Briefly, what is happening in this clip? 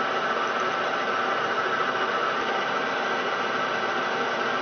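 Hobby metal lathe running at steady speed with a steady whine from its drive, while a carbide insert tool cuts to relieve the corner of the spinning workpiece.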